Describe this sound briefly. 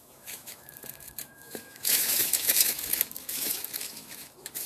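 Dry grass, dead leaves and twigs crackling and snapping as someone moves through brush on foot.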